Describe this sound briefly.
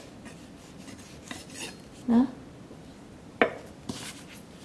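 Kitchen knife working on a wooden cutting board while cutting the skin off a slab of pork belly: a few sharp knocks of the blade on the board.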